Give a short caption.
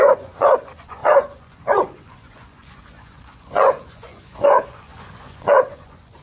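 A dog barking over and over in quick runs of several barks, broken by short pauses.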